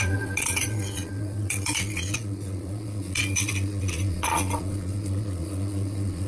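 A drinking glass and a plastic container clink and knock against each other and the tabletop as they are handled and set down. A few separate sharp clinks come in the first few seconds, the loudest about four and a half seconds in, over a steady low hum.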